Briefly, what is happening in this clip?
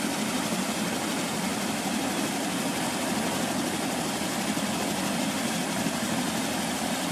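Airbus AS350 B2 AStar helicopter's turbine engine and main rotor running on the ground, a steady whine over a dense rush.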